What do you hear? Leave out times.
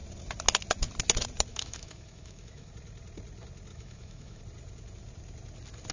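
A car tyre crushing a plastic toy bus.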